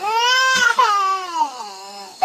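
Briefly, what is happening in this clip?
Baby girl crying in a string of short wailing cries that rise and fall.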